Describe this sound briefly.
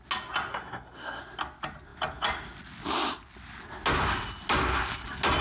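Sledgehammer striking a hammer wrench on an OTC hub puller's forcing screw, metal on metal: about two dozen hard blows in a steady rhythm with a couple of short pauses. They are meant to drive a seized CV axle out of a rear wheel hub that will not come free.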